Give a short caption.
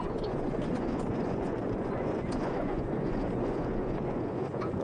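Wind rushing over the microphone on a moving pontoon boat, with boat and water noise underneath.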